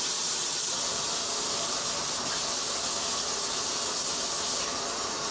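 A steady, unbroken hiss that holds at one level throughout.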